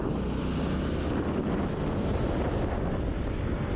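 Yamaha Aerox 155 scooter's single-cylinder engine running steadily while riding, with wind rushing over the microphone.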